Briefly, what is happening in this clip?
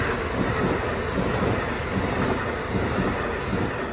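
Amtrak electric-locomotive train with Amfleet coaches passing through a station at speed.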